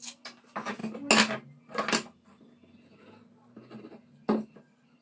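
Small wooden strips being handled and set down on a wooden workbench: a quick run of light wooden knocks and clatters in the first couple of seconds, then quieter rubbing and scraping, and one more knock about four and a half seconds in.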